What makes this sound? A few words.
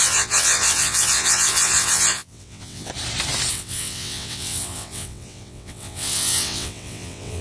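sandpaper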